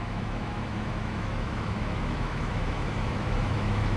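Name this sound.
train horn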